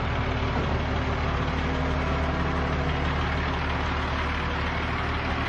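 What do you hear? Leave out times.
Vehicle engine running steadily at an even speed, a constant low hum with no revving.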